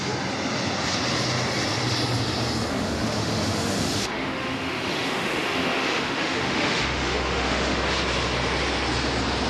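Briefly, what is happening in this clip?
Jet airliners on landing approach passing low overhead: a loud, steady engine roar.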